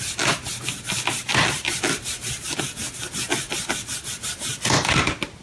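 An inflated rubber balloon rubbed quickly back and forth against a sweater, a run of short scratchy strokes about three or four a second, a few louder ones among them. The rubbing is charging the balloon with static electricity.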